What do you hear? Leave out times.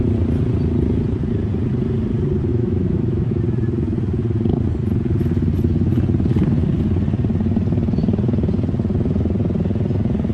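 Small motorcycle engines running steadily in close traffic, their pitch wavering as the bikes ride along together, over a wash of road and wind noise.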